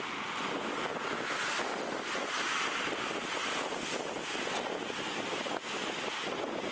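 Strong wind buffeting the microphone over the steady rush of storm surf breaking against a concrete sea wall.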